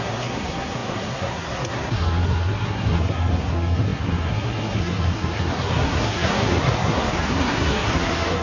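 Gulf surf breaking and washing up the beach, with a low rumble of wind on the microphone from about one and a half seconds in.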